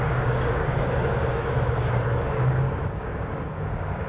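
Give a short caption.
Steady drone of distant interstate highway traffic, with a low engine hum running through it.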